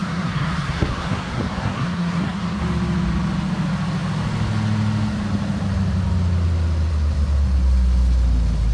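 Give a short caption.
1966 Chevrolet 60 grain truck's engine running as the truck drives.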